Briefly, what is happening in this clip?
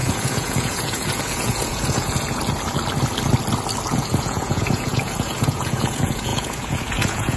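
Kadai chicken gravy simmering in the pan, a steady soft bubbling and crackle.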